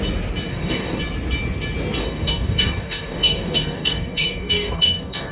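Union Pacific local freight train's diesel locomotive rumbling while switching, with a bell ringing in quick, even strokes that comes in strongly about two seconds in. A brief loud rush of noise near the end.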